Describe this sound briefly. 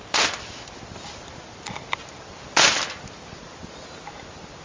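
A knife cutting fresh green beans on a split-wood board.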